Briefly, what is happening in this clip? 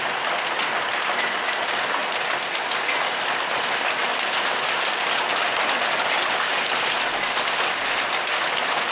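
Heavy downpour heard through a half-open window: a dense, steady hiss of rain, with scattered sharp knocks of hailstones striking.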